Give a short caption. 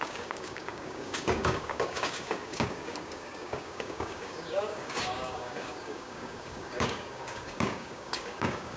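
Basketball dribbled on a concrete driveway.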